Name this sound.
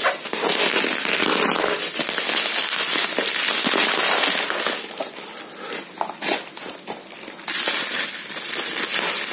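bubble wrap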